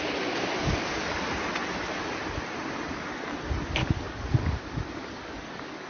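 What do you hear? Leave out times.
Snowmelt water running along a concrete roadside drainage channel, a steady hiss that slowly fades, with a few soft footsteps.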